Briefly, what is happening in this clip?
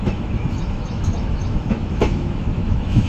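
Indian Railways passenger train running on the rails, heard from beside a moving coach.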